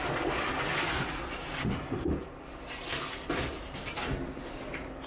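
Cardboard shipping box being handled off camera: rustling, then a few light knocks partway through.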